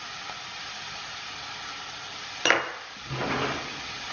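Diced carrots and butternut squash sweating in butter in a saucepan, a steady soft sizzle. A sharp knock about two and a half seconds in, followed by a few brief scraping, handling sounds.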